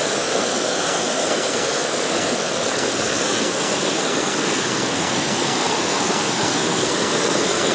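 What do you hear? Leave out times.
Muddy floodwater rushing fast over a road and its rocks and debris: a steady, loud rush of water.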